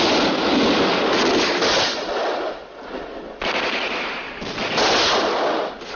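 Battle sounds of dense, rapid gunfire. They start abruptly, ease off about two and a half seconds in, then come back loud and sudden about three and a half seconds in before fading.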